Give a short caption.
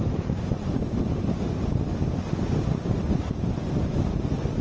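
Steady wind buffeting the microphone of a camera on a moving car, mixed with the low rumble of road and tyre noise at freeway speed.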